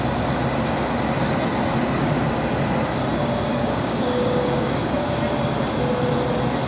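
Steady roar of a jet airliner in flight heard inside the cabin: turbofan engine and airflow noise, even and unbroken. A faint tone steps back and forth between two pitches in the second half.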